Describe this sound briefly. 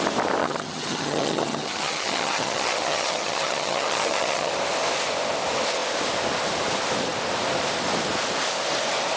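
Wind buffeting the microphone and water rushing past the hull of a motor cruiser running at speed.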